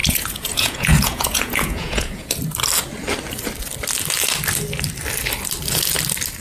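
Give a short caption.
Close-miked eating of a gyro pita wrap: irregular sharp bites and chewing, with crinkling of the paper wrapper round the pita.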